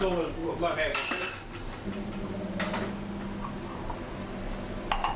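Metal kitchen utensils and steel trays clinking and knocking, with a few sharp clinks. A steady low hum comes in about one and a half seconds in.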